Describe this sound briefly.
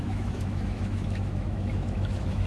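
Small waves washing against breakwater rocks: a steady, even wash of water.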